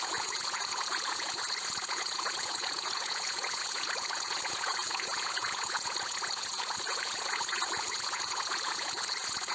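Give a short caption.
Aquarium water trickling and bubbling steadily, with a fine crackle of small bubbles.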